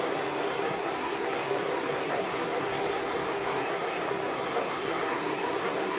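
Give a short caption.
Steady machine noise like a running engine, with a few constant tones over an even hiss. It stays at the same level throughout.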